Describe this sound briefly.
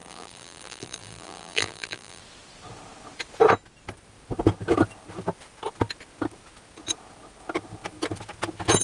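Irregular metallic clinks and knocks of hand tools and small engine parts being handled during a scooter engine teardown, with a few sharper knocks among the lighter clicks.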